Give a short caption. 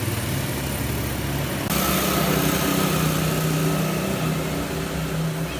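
Road traffic passing close by: car and motorcycle engines swell and fade one after another, several passes in all, over a steady background rumble.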